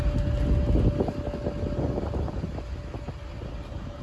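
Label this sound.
truck engine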